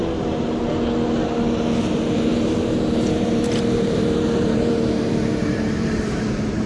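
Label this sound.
motorboat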